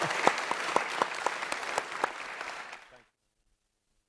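Audience applauding, with a man's brief "thank you" and laughter at the start. The applause fades and then cuts off abruptly a little after three seconds in.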